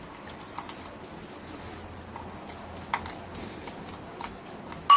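Wire whisk stirring glaze in a bowl, with faint scattered ticks and a small click. About five seconds in, the whisk strikes the bowl in one sharp clink that rings briefly.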